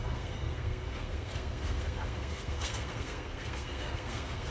Milkmaids Bridge UK - Freight Train, Long Tailed Tits and Whitethroats
I went to try out my new toy and where better than where trains pass from right to left. MixPre 6 11 with AB Pluggies set 2 feet apart.
England, United Kingdom, 8 July 2021